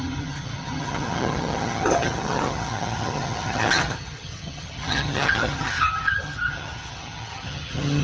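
Tow truck's engine running low under the wheel-lift as it raises an SUV, with several sharp metal knocks and short squeaky creaks as the lifted SUV tips over sideways. A louder pitched sound swells near the end.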